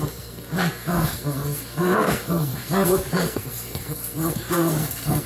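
Five-to-six-week-old puppies growling in short, repeated growls while play-fighting, about two a second, with one louder, higher growl about two seconds in.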